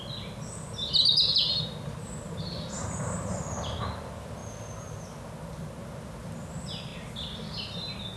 Aubevoye, France - Blackbird
A blackbird is singing in the woods, near the Seine river bank.
21 September, 17:40